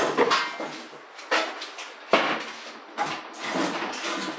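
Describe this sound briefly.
Irregular clatter, knocks and rustling of school things being handled and packed into a backpack at a desk.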